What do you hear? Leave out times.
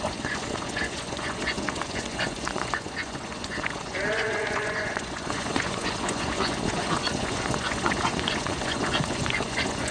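A few duck quacks over a steady rustling, ticking background.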